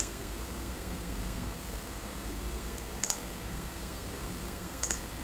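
Computer mouse clicking four times, sparse and sharp, about three seconds apart at first, over a steady low electrical hum.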